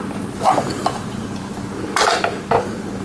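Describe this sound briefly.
Plastic clicks and snaps from opening the battery compartment lid in the pistol grip of a Revue Cine S/8 Super 8 camera: about five sharp clicks.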